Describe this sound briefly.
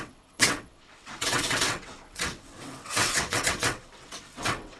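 Typing on a keyboard.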